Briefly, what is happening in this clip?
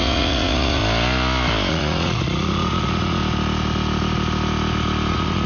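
Enduro dirt bike engines revving hard in repeated bursts, the pitch climbing and dropping with each twist of the throttle while the bikes work through deep mud.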